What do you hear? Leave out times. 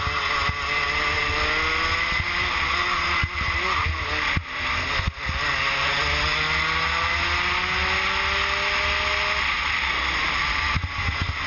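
Rotax Max 125cc two-stroke kart engine running hard on track, its pitch climbing steadily on the straights and dropping sharply each time the throttle is lifted for a corner, a few times over.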